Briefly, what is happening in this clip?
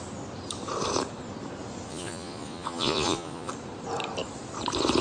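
A person taking a small tablet and swallowing it: scattered short handling clicks and rustles with mouth and swallowing sounds.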